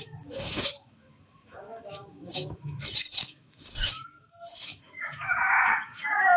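Baby macaque screaming in distress: a series of short, very shrill screeches, the loudest just after two and a half seconds in, then a hoarser, rasping cry near the end.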